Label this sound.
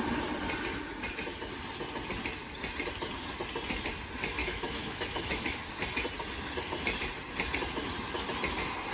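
passenger train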